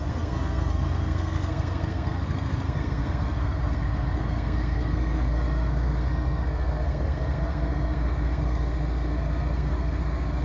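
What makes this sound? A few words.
locomotive engine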